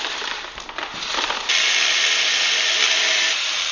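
A cable reel whirs and rattles as it is unwound. About one and a half seconds in, an angle grinder starts cutting into the rusted, seized exhaust bolts under the car, a loud steady grinding of steel.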